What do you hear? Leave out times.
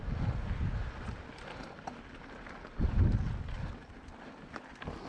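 Mountain bike being ridden along a dirt trail: tyre noise with scattered clicks and rattles from the bike, and gusts of wind on the microphone.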